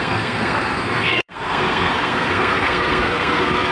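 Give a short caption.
Buses running and moving about a busy bus stand: a steady mix of engine and traffic noise.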